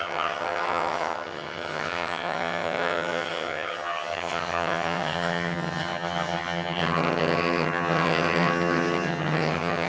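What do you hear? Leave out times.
Several folkrace cars racing on a dirt track, their engines revving up and down as they go through the bends.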